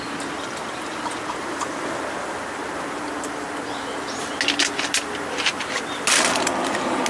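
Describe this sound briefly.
Scattered tabletop handling sounds.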